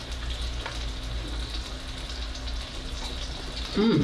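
Steak and shrimp sizzling steadily on a hibachi cooking stone heated to about 500 degrees. A brief vocal murmur comes near the end.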